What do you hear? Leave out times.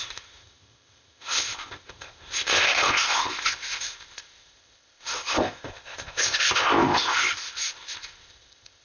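Pages of a large hardcover art book being turned by hand, one after another: four turns, each a crisp paper rustle and sweep with small clicks as the page is lifted and laid down.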